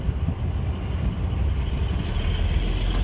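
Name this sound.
diesel locomotive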